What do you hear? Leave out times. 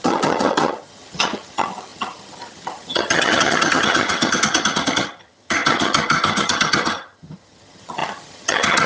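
A claw hammer striking a punch to drive a new front sight into the dovetail of a Sig P320 pistol slide: metal-on-metal taps.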